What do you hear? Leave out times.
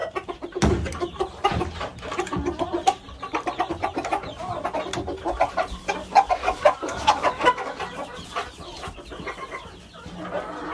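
Shamo and Aseel roosters clucking.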